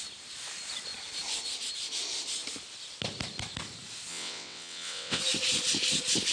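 A hand rubbing a horse's coat in quick, rasping strokes, about five a second. A little past the middle come four sharp clicks in quick succession, the loudest sounds here.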